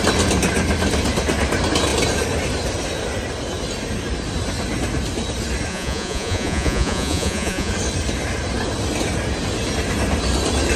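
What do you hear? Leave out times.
Freight train of open-top hopper cars rolling past close by.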